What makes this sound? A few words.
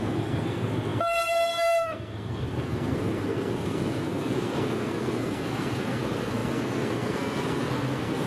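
freight train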